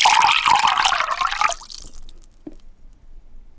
Water being poured, with a small drip in the background right at the end.
Liquid, aqua, bottle, filling, fluid, pour, pouring, splash, stream, trickle, water